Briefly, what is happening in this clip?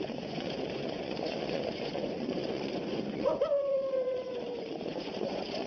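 Film soundtrack of a night desert scene. A steady rumbling noise runs under everything.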